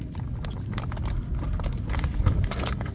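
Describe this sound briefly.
Chopsticks clicking and tapping against ceramic rice bowls as people eat, a scatter of light, irregular clicks.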